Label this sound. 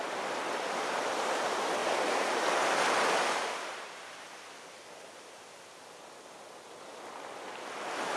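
ocean waves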